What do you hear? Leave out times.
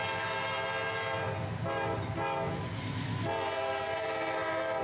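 A CSX freight train's locomotive horn sounds two long blasts, one short and one long, the standard grade-crossing signal, over the diesel engines' rumble.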